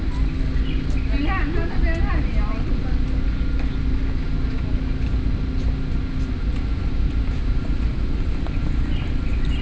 鹽埕區新化里, Kaoshiung City - Sitting on the roadside
Sitting on the roadside, Traffic Sound, Tourist, Birdsong, Bicycle Sound
Binaural recordings, Sony PCM D50 + Soundman OKM II
Kaohsiung City, Taiwan, 21 May 2014, ~18:00